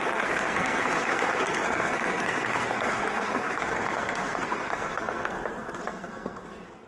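Audience applause: many people clapping together, steady at first, then fading away over the last second or two.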